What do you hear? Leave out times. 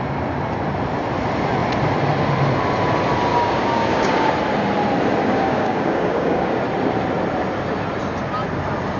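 Tatra T3-family trams running on street track: the steady rumble and rattle of wheels and traction equipment as a low-floor T3R.PLF tram pulls past.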